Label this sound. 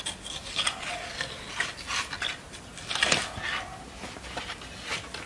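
herbs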